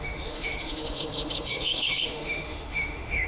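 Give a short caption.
Wild forest birds calling: short whistled notes and pitch glides.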